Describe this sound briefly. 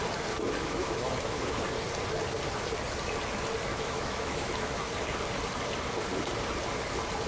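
Steady hiss of running water, with a faint steady hum underneath and a few soft clicks.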